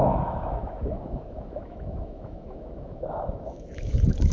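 Muffled water sloshing and lapping against a phone microphone held at the surface by a swimmer in a river, a low rumble that turns louder and splashier near the end.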